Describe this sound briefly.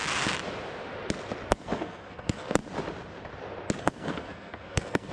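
WECO 'Far Away' compound firework (several linked cakes) firing continuously.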